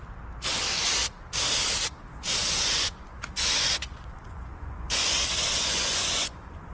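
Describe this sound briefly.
Spray adhesive hissing from its nozzle in six short bursts.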